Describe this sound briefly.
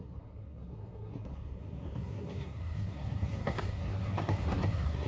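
JR Shikoku 2700 series diesel limited express train passing at speed.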